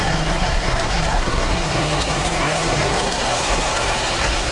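John Deere 8370R tractor's diesel engine running under load as it pulls a Horsch Pronto 9DC seed drill through dry soil, with the drill's discs, wheels and frame clattering and rattling. The engine's steady hum drops away about three seconds in, while the rattling goes on.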